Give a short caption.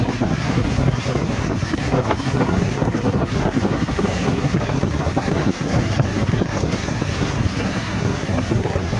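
Tuk-tuk engine pulling away and accelerating, its pitch climbing through the gears with sudden drops at the gear changes.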